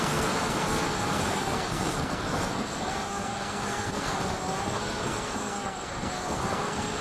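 FPV drone's electric motors and propellers whining, the pitch wavering up and down with throttle, over rushing wind noise, heard from the drone's onboard camera.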